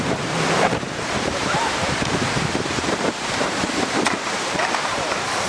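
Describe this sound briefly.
Storm wind blowing steadily across the microphone, with choppy lake waves washing against the shore.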